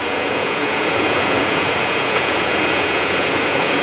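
Steady, even background hiss of the hall's room tone during a pause in speech, with no distinct events.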